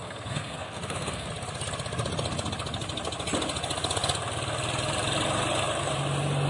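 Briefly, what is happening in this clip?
John Deere farm tractor's diesel engine running, with a fast even pulse.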